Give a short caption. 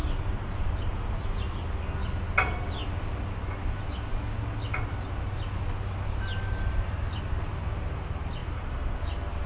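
Outdoor ambience with a steady low rumble and faint regular ticking.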